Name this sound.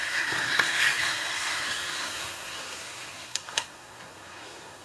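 ice cream scoop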